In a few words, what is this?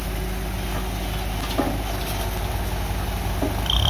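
dump truck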